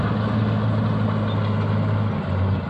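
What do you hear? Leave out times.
Heavy diesel engine of earthmoving machinery running steadily with a low, even drone, which dips briefly a few times.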